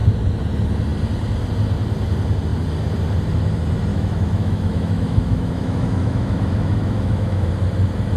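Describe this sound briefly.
Steady low rumble of a vehicle's engine and tyres on the road, heard from inside the moving vehicle.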